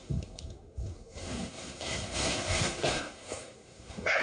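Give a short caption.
Handling noise as a small velvet drawstring pouch is opened and a lavalier microphone and its thin cable are drawn out: soft rustles and a few short clicks and taps.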